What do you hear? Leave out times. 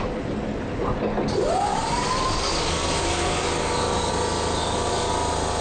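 Keihan electric train standing at an underground platform after its doors close, its machinery humming low.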